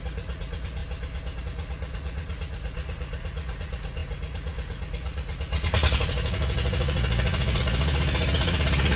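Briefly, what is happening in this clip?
An engine running at idle with an even pulse.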